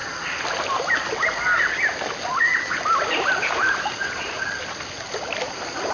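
Water sloshing and splashing as a person wades knee-deep through a shallow creek, with many short high chirps over it, densest in the first half.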